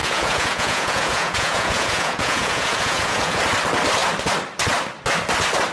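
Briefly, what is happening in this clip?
A long string of firecrackers going off on the ground in a rapid, continuous run of sharp bangs.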